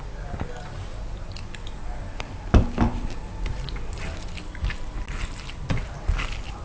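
Close-miked eating sounds: fingers squishing curry into rice on a steel plate, with soft chewing and mouth clicks. One sharper knock about two and a half seconds in, as the glass curry bowl is set down.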